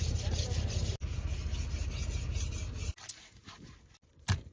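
Knife blade drawn back and forth on a sharpening stone in quick rasping strokes, over a low steady drone. After about three seconds this gives way to a quieter stretch with one sharp knock of the knife chopping through fish on the wooden deck.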